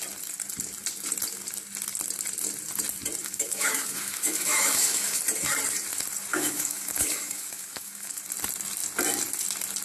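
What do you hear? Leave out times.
Egg frying in ghee in a metal karahi, sizzling and crackling steadily, with several short scrapes and taps of a spatula against the pan.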